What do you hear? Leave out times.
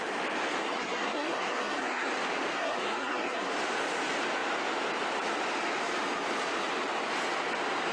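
New York City subway train running through an underground station.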